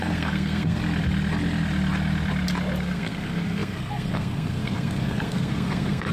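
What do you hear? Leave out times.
Vehicle engine idling steadily, a low even hum.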